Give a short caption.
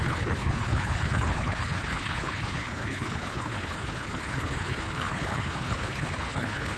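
Motorcycle riding at road speed.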